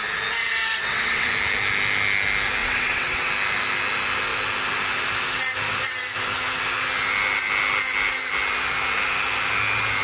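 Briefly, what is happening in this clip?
Dremel rotary tool with a grinding stone running at speed and grinding into the package of a MOS 6581 SID chip, cutting back to expose the stub of a broken pin.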